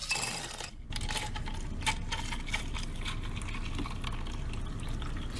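Ice cubes dropping and clinking into a glass tumbler, followed by liquid poured over the ice with many small clinks and cracks. Near the end a handheld battery milk frother starts running in the glass with a steady whir.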